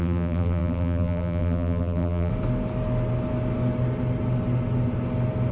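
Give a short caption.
New Holland TM165 tractor driving on a wet road, heard from inside the cab: a steady engine drone.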